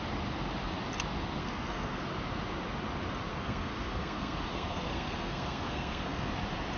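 Steady rushing noise, even and unbroken, with one sharp click about a second in.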